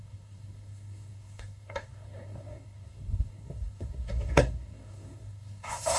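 Small metal clicks and light knocks as a lathe tool holder is seated on a quick-change tool post, with a short scraping rasp near the end. A faint low hum runs underneath.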